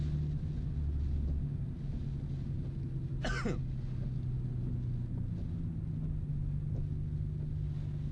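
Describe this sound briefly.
Nissan Skyline GT-R R32's twin-turbo straight-six droning steadily inside the cabin while driving, its note shifting several times as the car changes speed, over a hiss from the rain-soaked road.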